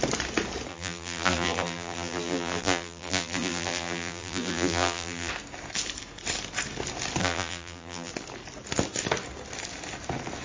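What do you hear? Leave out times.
Blocks of gym chalk crushed and crumbled between the hands: dense crunching and crackling, with frequent sharp snaps as pieces break off and powder falls.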